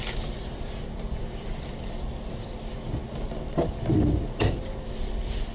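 Low-level handling noise inside a car, with two sharp clicks or knocks a little under a second apart about two-thirds of the way through and a short rustle between them, as a person settles into a freshly installed seat.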